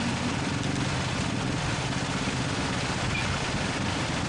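A stationary van's engine idling steadily at close range.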